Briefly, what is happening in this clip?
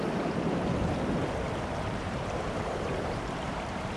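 Shallow river water rushing over rocks in a riffle, a steady wash of noise, with wind buffeting the microphone now and then.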